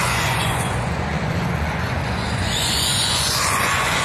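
Brushed electric motor and tyres of a 1/18-scale ECX Torment RC truck running on asphalt, a steady faint whirr with a higher whine building near the end.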